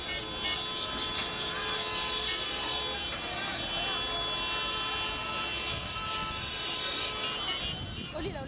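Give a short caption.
Vehicle horns sounding in long held blasts over street traffic.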